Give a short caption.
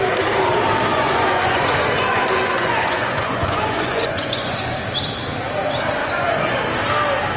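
Basketball being dribbled on a hardwood court.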